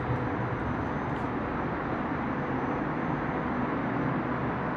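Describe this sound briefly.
Steady outdoor noise of wind mixed with the hum of distant city traffic, an even rush with a low drone under it that does not change.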